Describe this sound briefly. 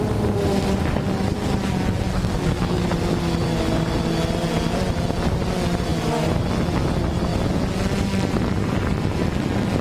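Drone's electric motors and propellers humming steadily, the pitch wavering up and down as the motors change speed, with wind noise on the microphone.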